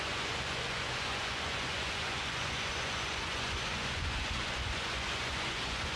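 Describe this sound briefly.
Steady rushing air noise.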